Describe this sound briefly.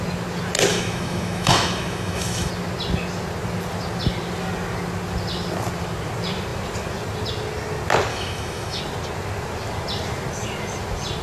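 Three sharp cracks from a Chen-style taijiquan performer's explosive movements.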